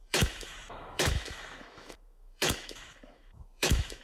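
Four shots from a Sako P94S .22 LR rimfire rifle, about a second apart, each a sharp crack with a short echo.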